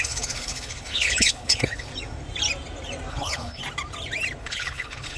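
Budgerigars chattering: a steady run of short, squawky chirps and clicks, many of them quick rising-and-falling notes.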